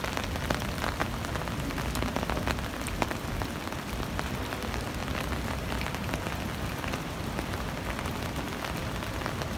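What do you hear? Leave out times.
Steady rain falling on a wet street, with many small raindrop ticks scattered through it.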